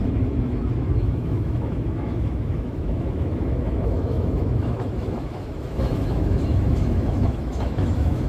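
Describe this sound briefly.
Old-style passenger train running along the track: a steady rumble with the wheels clacking over the rail joints, heard through an open carriage window.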